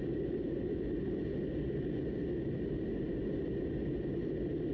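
Steady road noise inside a moving car's cabin: low tyre and engine rumble, with a faint steady high tone above it.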